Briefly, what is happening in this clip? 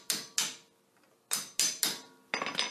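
Pliers and a small hand tool clinking against the steel spindle nut and nut retainer of a Jeep's Dana 30 front hub as the cotter pin and retainer are worked off.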